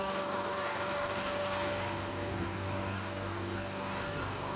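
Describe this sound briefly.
A Kohler-engined Inferno carpet-cleaning truckmount running steadily.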